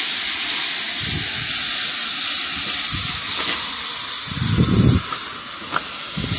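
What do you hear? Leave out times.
Garden hose spray nozzle on a soft wash setting, water spraying steadily onto the fins of an air conditioner's outdoor condenser coil: a steady hiss that rises and falls in loudness.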